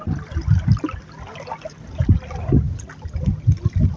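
Small lake waves lapping and sloshing at the shallow edge close to the microphone, in an uneven run of low splashes several times a second.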